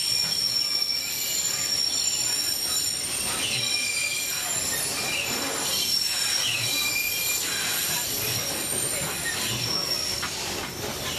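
Narrow-gauge tourist train's wheels squealing against the rails, several steady high-pitched tones held over the running noise of the cars.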